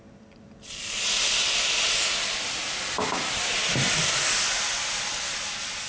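Lemon juice hitting hot foaming curried butter in a frying pan: a sudden loud sizzle about half a second in that slowly dies down. Two light metallic clinks come midway.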